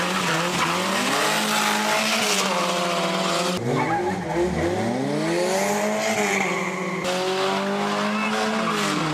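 Four-cylinder Chevrolet Corsa drag cars accelerating hard down the strip, their engines revving high. The pitch climbs through each gear and drops at the shifts.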